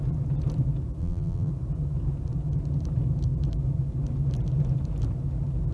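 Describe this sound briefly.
Steady low rumble of a car driving, heard from inside the cabin: engine and road noise.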